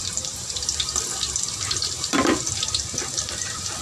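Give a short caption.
Minced garlic sizzling and crackling in cooking oil in a wok. The oil is kept only moderately hot so the garlic doesn't burn.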